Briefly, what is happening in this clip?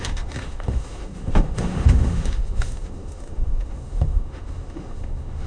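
Scattered knocks and thumps on a small fishing boat's deck and hull.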